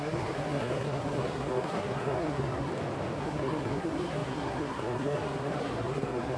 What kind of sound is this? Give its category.
Soundscapes > Nature